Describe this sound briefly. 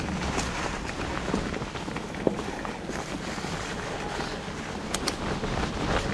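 Mountain bike rolling over a dirt trail thick with dry fallen leaves: continuous tyre noise through the leaf litter with the clicks and rattles of the bike over bumps, louder in stretches.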